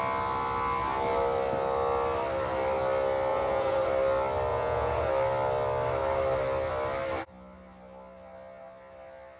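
Electric dog grooming clippers running with a steady buzzing hum while shaving a springer spaniel's coat, then switched off abruptly about seven seconds in.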